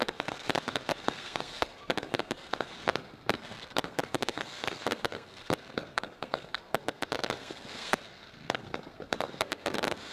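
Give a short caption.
Fireworks display: a dense run of sharp pops and crackles from bursting shells, coming in clusters with brief lulls.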